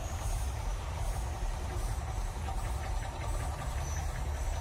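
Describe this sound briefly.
The Mirage volcano show erupting: a loud, steady deep rumble with a noisy rush of gas flames on top.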